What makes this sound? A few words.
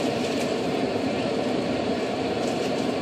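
scissors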